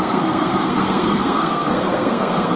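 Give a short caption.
Passenger coaches of an arriving train rolling past slowly: a steady rumble of wheels on rail with a thin, high wheel squeal.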